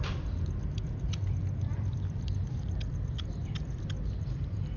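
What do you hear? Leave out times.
Kittens chewing and lapping wet food from a plastic tub.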